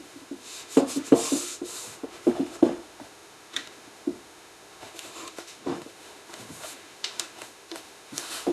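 Scattered light wooden knocks and brief rubbing as an upholstered slip seat is handled and pressed down into an oak chair's seat frame, a tight fit.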